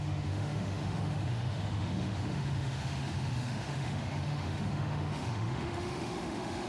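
Several demolition derby cars' engines running and revving together, a dense, steady mix of engine noise.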